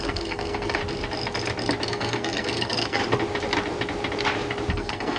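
Dot-matrix printer's paper feed stepping continuous tractor-feed paper along in an even run of clicks, about four a second, as the paper is set up for printing. Then come irregular clicks and handling of the printer, with one sharp thump about four and a half seconds in.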